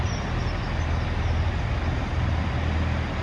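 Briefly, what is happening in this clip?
Chiltern Railways Class 168 Turbostar diesel multiple unit standing at the platform, its underfloor diesel engines idling with a steady low hum.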